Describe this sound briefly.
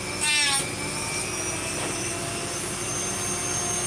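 Dremel rotary tool on a flex-shaft attachment grinding a plastic blaster part. Its whine dips and recovers in pitch as the bit bites into the plastic, in two bouts.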